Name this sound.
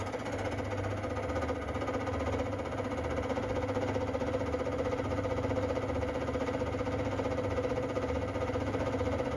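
milling machine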